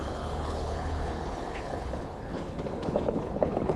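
Street noise with a steady low rumble, then the rattle of a hand trolley's small wheels rolling over the pavement, growing louder over the last second and a half as it comes up.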